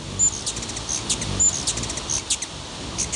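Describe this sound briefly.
Ruby-throated hummingbirds at a feeder giving a quick scatter of short, high chips and squeaky twitters.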